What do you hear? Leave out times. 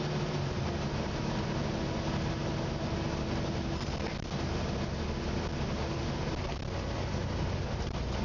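Volvo B7TL double-decker bus on the move, heard from the upper deck: the engine drone steps up and down a few times under steady whining tones from its cooling fan, a loud vacuum-cleaner-like "mad hoover" whine, over road noise.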